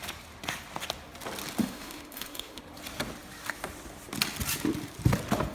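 Hands fitting a plastic wheel onto the axle of a toy ride-on car: scattered light clicks and knocks with rustling of plastic sheeting, the louder knocks near the end.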